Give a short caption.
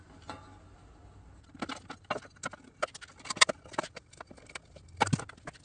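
Irregular clicks and light knocks of parts and tools being handled on a workbench: an intake's sheet-metal heat shield, gaskets, ring and Allen bolts being fitted together, and sockets picked from a socket tray.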